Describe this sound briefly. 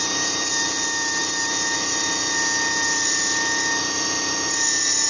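Air-powered belt file (Dynafile) starting abruptly and running at a steady high whine, its pitch dipping briefly a couple of times.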